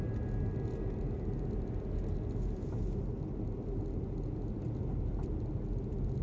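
Steady low rumble of a car on the road, engine and tyre noise as heard inside the cabin.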